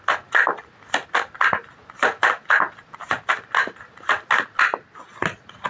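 Tarot deck being shuffled by hand: a run of quick, crisp card slaps and flicks, about three or four a second.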